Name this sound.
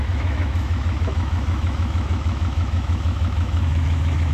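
diesel engine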